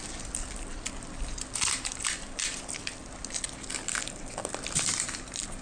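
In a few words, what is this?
eating crunchy food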